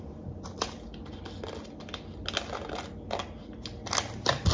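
Hands handling small jewelry packaging: scattered light clicks and crinkling, getting busier and louder near the end.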